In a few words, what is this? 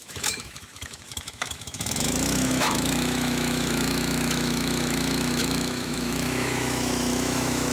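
lawn scarifier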